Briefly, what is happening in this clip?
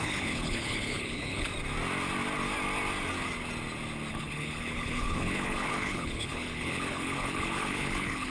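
Off-road vehicle engine running under way on a dirt track, its pitch rising and falling again and again with the throttle and gear changes.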